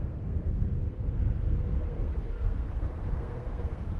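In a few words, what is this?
street ambience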